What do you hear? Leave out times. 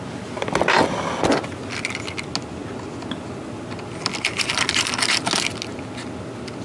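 Small screwdriver and tweezers working the screws out of an opened MacBook Pro: scattered light metallic clicks and ticks.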